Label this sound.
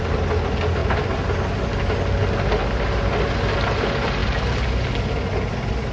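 excavator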